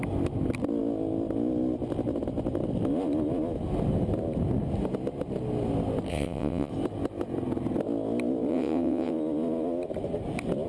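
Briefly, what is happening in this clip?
Honda CR500's 491 cc two-stroke single-cylinder engine under race throttle, its pitch climbing and falling again and again as it is revved hard, shifted and backed off round a motocross track.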